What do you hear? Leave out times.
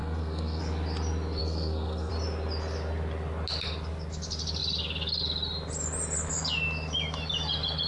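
Garden songbirds chirping and trilling, over a steady low hum.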